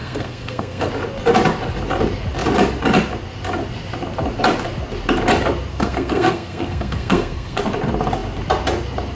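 Clear plastic panels of a stackable shoe box being handled and pushed into each other's grooves: a string of irregular plastic clicks and knocks.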